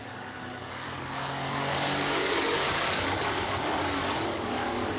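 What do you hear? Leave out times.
Speedway saloon race cars lapping a dirt oval, their engines running loud and revving up and down as they go through the turns and pass by, with two short dips in level.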